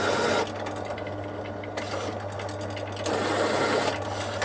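Bench drill press motor running steadily while a countersink bit chamfers the holes in a cast-iron block, with two louder spells of cutting, one right at the start and one about three seconds in.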